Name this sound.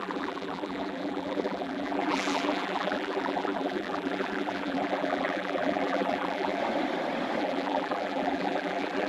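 stream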